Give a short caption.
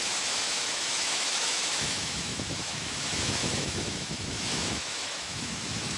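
Typhoon winds gusting with heavy rain.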